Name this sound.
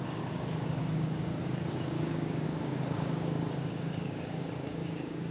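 motor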